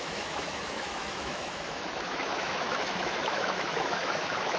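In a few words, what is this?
stream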